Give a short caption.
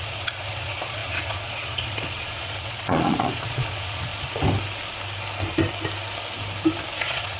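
Chicken strips sizzling in a hot steel frying pan while a wooden spatula stirs them, knocking against the pan now and then.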